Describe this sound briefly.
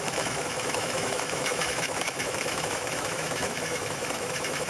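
A 7.25-inch gauge miniature railway train running along the track, heard from on board: steady running noise of the wheels on the rails, with a faint steady tone.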